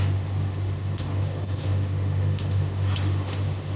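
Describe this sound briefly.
Light clinks and taps of a spoon and bottle against a mixing bowl while kewra water is measured into a marinade.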